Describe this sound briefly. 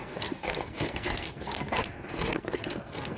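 Ratchet strap being cranked tight to hold down a carport tarp.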